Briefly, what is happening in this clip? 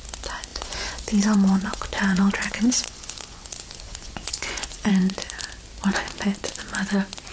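Fingertips and nails tapping and scratching on the hard painted shell and glitter inlay of a handmade dragon egg prop, in sharp, irregular clicks close to the microphone. Soft whispered vocal sounds come and go in between.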